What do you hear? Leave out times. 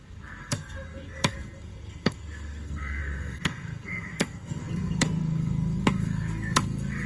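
A steel cleaver chopping through catla fish onto a wooden log chopping block.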